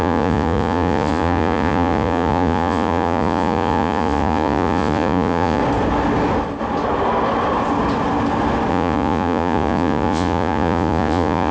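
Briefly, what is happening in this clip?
Running sound inside a JR 209 series 3100-subseries EMU with a GTO-VVVF inverter and MT73 traction motors.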